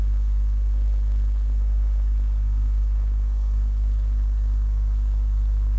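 Steady low electrical hum with a few faint higher overtones, unchanging throughout: mains hum picked up in the audio line.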